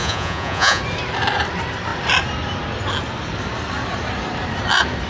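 Macaws giving short, harsh squawks: three separate calls, about half a second in, near the middle (fainter) and near the end, over a low steady background murmur.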